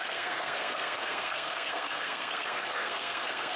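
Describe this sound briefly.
Steady rain falling, a constant hiss made of many fine drop ticks with no pauses or swells.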